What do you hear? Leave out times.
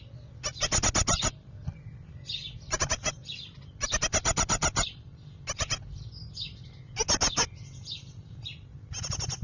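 Great tit nestlings begging inside the nest box.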